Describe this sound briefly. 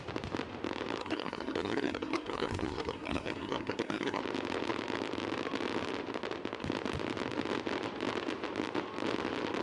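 Fireworks display: a continuous rapid barrage of aerial shell bursts and crackle, with no pause.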